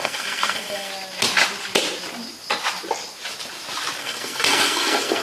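Green plant stalks being chopped with a knife: a few sharp cracks, the loudest about one and a half seconds in and near the end, with low voices in between.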